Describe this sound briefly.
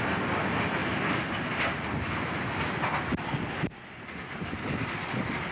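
Freight train of loaded flat wagons rolling past close by, wheels clicking over the rail joints.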